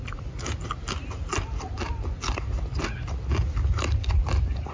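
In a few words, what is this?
chewing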